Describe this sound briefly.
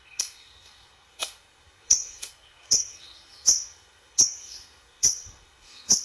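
Fischer's lovebird giving a long ngekek.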